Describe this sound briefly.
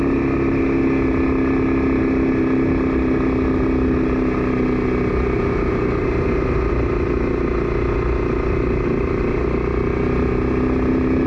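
Honda CB300F's single-cylinder engine running steadily while riding at cruising speed.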